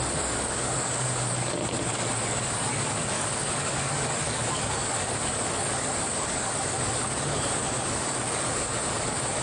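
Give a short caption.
Steady high-pitched insect drone from the roadside forest, with a few sharp clicks and knocks and short chirps scattered through it, over a low hum.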